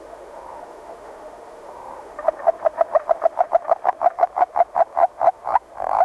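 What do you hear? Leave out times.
Agile frogs calling.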